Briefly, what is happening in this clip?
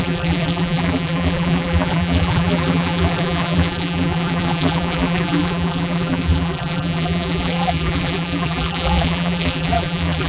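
A steady, loud rumble of engine noise, aircraft-like.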